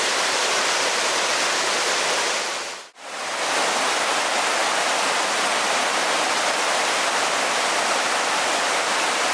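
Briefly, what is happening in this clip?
Waterfall cascades and a rushing stream: a steady hiss of falling and tumbling water, broken by three brief fades to silence.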